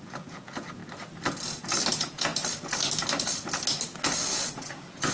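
Beaded cord chain of a roller shade being pulled through its clutch mechanism, a rapid, uneven run of clicks and rattles starting about one and a half seconds in.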